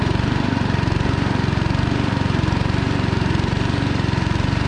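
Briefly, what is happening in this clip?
Motor-driven cassava grater running steadily as peeled cassava roots are pressed into it and grated.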